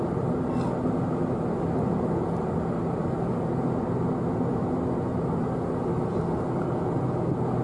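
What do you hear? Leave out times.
Steady engine drone heard inside the cabin of a Boeing 747-400 as it taxis, its GE CF6-80C2 engines at low power, with a few low tones held steady through the hum.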